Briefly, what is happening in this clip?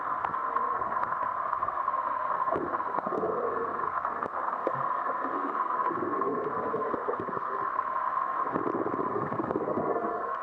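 Steady gurgling, rushing water noise with many small scattered clicks throughout.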